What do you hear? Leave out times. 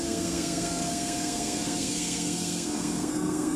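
Mazak Integrex mill-turn machine turning a flange under flood coolant.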